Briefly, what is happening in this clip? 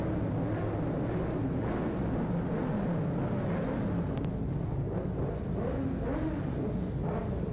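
Several big sport motorcycles revving hard inside a concrete underpass.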